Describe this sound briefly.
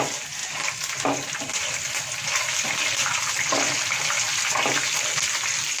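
Hot oil sizzling and crackling in a nonstick kadai as freshly added green chillies and curry leaves fry in a tempering of peanuts, dals and dried red chillies.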